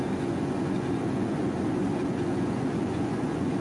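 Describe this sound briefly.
Route bus driving, heard from inside the passenger cabin: a steady drone of engine and road noise.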